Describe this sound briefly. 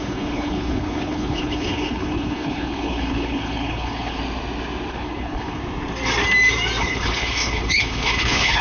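JCB JS140 tracked excavator's diesel engine running steadily.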